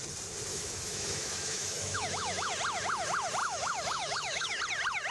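A siren in fast yelp mode starts about one and a half seconds in, its pitch sweeping rapidly up and down about four times a second. It sounds over the steady hiss of vehicles passing on a wet road.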